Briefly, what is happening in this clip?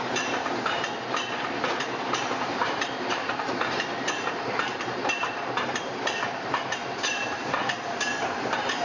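Six-strand D-type rope making machine running at speed: a steady, dense metallic clatter with rapid, irregular clicks and knocks.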